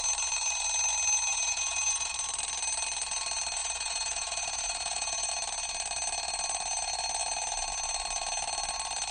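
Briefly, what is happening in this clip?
Mechanical alarm clock ringing without a break, a steady metallic bell ring that grows slowly a little quieter.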